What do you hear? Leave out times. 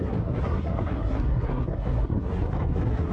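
Strong sea wind blowing across the microphone: a loud, steady rumble of wind noise.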